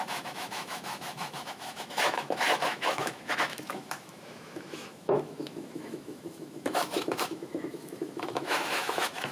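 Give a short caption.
A bone folder rubbed back and forth over freshly glued paper, pressing it down into the crease of the journal's fold.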